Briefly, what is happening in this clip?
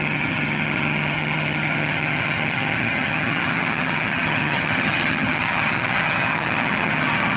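Diesel tractor engine running hard under heavy load, straining to pull a loaded sugarcane trolley out of mud.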